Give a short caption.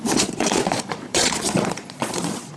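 A mail package being torn open, its wrapping crinkling and tearing in irregular bursts throughout.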